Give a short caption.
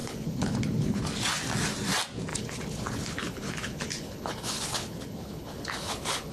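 Cardboard shipping box being handled and worked at, its packing tape and cardboard crackling and scraping in irregular bursts.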